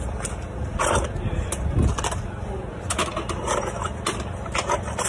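Outdoor building-site background: a steady low rumble with scattered light clicks and knocks, and louder thumps about a half and one and a half seconds in.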